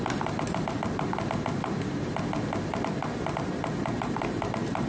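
Touchscreen keyboard key-press clicks from a Windows Phone 7 phone, one short click per key tapped, coming quickly and unevenly at about six a second as a sentence is typed, with a brief pause partway through.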